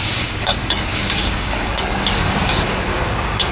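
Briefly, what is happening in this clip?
Metal ladle scraping and clanking against a steel wok as minced pork with holy basil and chillies is stir-fried, over a steady sizzle.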